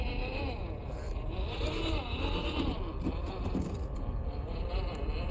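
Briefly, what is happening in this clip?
WPL Toyota FJ40 RC crawler's small electric motor and gearbox whining, the pitch rising and falling over and over as the throttle is worked while it climbs through sand, over a steady low rumble.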